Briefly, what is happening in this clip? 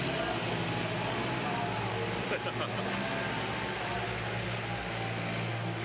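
Massey Ferguson 1540 compact tractor engine running steadily while pulling an arena groomer over dirt, with indistinct voices in the background.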